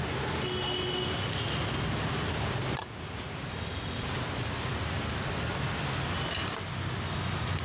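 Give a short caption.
Street-stall ambience: a steady hum of road traffic, with a few sharp metallic clinks of ladles and strainers against pots and bowls.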